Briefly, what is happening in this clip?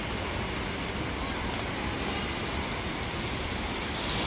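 Steady road traffic noise from cars on the busy road below, with wind rumbling on the phone's microphone.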